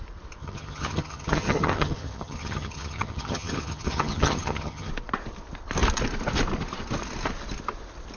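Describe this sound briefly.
Mountain bike clattering down a steep, rocky trail, its tyres knocking over rocks and roots and its chain and frame rattling.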